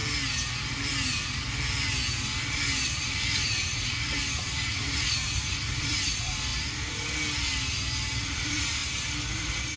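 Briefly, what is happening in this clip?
Power tool working wood.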